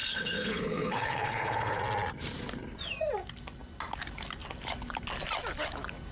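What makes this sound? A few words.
wolf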